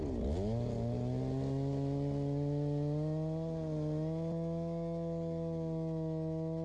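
Stihl chainsaw revved up and down, then held at full throttle from about half a second in, running steadily under load as it cuts into a sycamore log.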